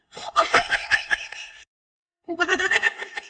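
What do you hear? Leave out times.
People laughing, high-pitched giggling in repeated bursts.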